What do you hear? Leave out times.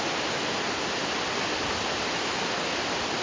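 Waterfall of about 20 metres in full spring flow, heavy water crashing down with a dense, steady rush.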